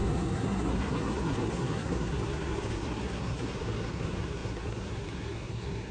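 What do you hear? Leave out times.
Old farm tractor engines running steadily under load while powering corn pickers through standing corn, a continuous engine hum over the noise of the picking machinery.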